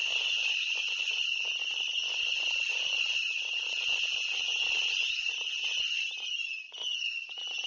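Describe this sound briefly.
Omega multi-shot fireworks battery firing whistling shots.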